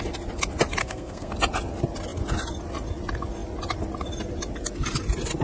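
A small plastic spatula spreading glue over a metal hard-disk platter and the back of a sandpaper sheet: soft scraping with many short sticky ticks and clicks.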